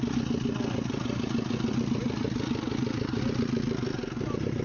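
A vehicle engine idling, a steady low rumble.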